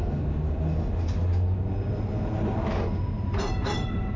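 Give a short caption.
Restored 1930s Liverpool bogie tram No.762 running along the track.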